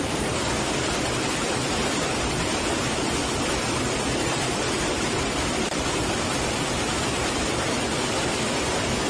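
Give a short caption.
Steady, even rush of a small waterfall pouring into a rock pool.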